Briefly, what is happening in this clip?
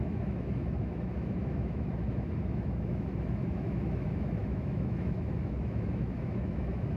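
Car cruising at motorway speed: steady tyre and road noise with engine hum, heaviest in the low end and unchanging throughout.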